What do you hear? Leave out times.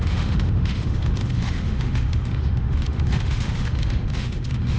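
Paper burger wrapper crinkling and rustling as it is folded and crumpled by hand, in many short crackles, over a steady low rumble.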